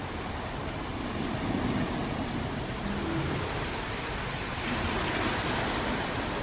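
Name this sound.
rain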